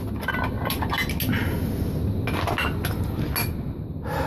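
Irregular sharp metal clinks and clicks of a socket wrench working a bolt on the cast-iron bottom plate of a Cardinal 6B vise, a dozen or so strikes, with a brief scraping rustle near the end.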